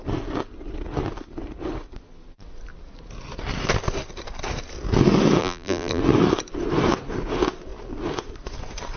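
Close-miked biting and chewing of soft, powdery ice blocks: dense, irregular crunching and scraping. It breaks off briefly about two and a half seconds in, then resumes with fresh, heavier bites.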